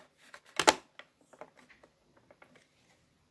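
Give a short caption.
Pencil and drafting-machine rulers working on drawing paper.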